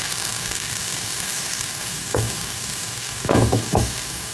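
Bánh xèo batter sizzling quietly in a hot, greased pan, with a sharp knock about two and a half seconds in and a quick cluster of knocks against the pan about a second later.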